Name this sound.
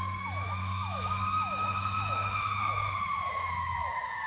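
fire engine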